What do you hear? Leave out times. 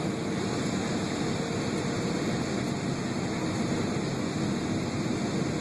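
Steady roar of jet engine and airflow noise heard inside an airliner cabin on approach to landing.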